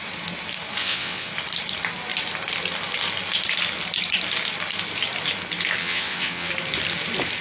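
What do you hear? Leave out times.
Battered cauliflower pakoras deep-frying in hot oil in a karahi: a steady sizzle thick with quick, fine crackles and pops.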